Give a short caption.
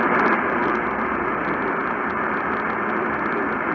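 Steady AM radio static hissing from a Sparc portable radio's speaker.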